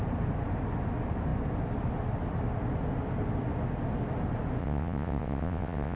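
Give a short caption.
Diesel engine of a passing inland cargo vessel: a steady low drone with faint steady tones, mixed with rumbling noise.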